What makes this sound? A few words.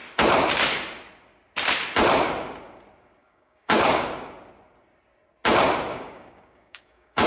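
gunshot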